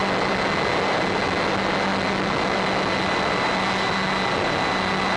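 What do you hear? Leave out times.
Onboard sound of a Durafly Tundra RC plane in flight: its electric motor and propeller running at a steady cruise under heavy, even rushing hiss. A steady low hum and a faint higher whine hold throughout.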